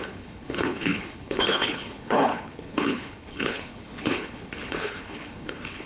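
Someone chewing a hard piece of milk-chocolate English toffee, crunching in a rhythm of roughly one to two bites a second, loudest about two seconds in.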